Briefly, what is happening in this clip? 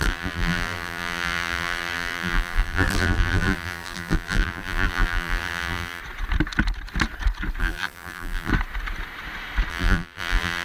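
Mountain bike descending a dirt trail at speed: wind buffeting the camera microphone, tyres rumbling over the dirt, and frequent sharp clacks and rattles as the bike hits bumps.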